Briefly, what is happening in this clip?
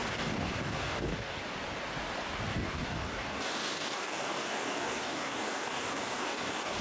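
A small mountain creek splashing over rocks in a little cascade, a steady rush of water.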